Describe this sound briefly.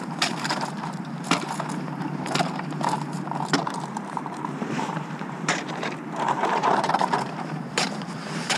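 Thin skim ice cracking and crunching as a stand-up paddleboard's nose and paddle break through it.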